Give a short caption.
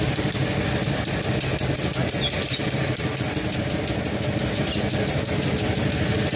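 An idling engine's steady low rumble, with faint crackling of hot oil as corn dogs deep-fry in a wok.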